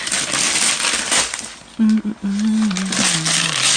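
Gift wrapping paper crinkling and tearing as a present is unwrapped. About halfway in, a person's voice holds one long low drawn-out note that slides slightly down in pitch.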